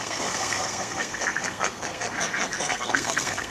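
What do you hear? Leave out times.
A flock of mallard ducks quacking and splashing on the water, with geese among them.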